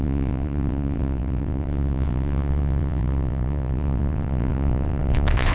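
A loud, steady low rumble with a faint hum over it, then a short burst of harsh hissing crackle near the end.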